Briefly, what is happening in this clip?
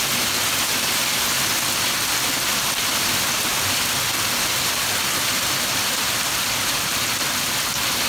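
Small hailstones pelting a concrete pool deck and splashing into the water of a swimming pool: a dense, steady hiss of countless small impacts that slowly eases.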